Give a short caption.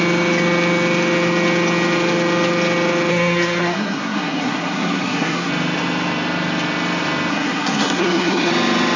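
Auto-tie hydraulic baler running: a steady machine hum with several pitched tones from its hydraulic drive, with a few sharp clicks from the wire-tying mechanism.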